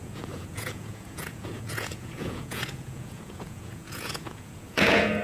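Scissors snipping through fabric: a run of quiet, short snips about every half second. About five seconds in comes one loud sharp knock with a brief ringing tail.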